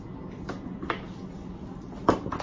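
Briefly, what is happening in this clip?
Hands rubbing olive oil and seasoning into raw chicken pieces over an aluminium foil pan: soft wet squishing, with a few light clicks and taps.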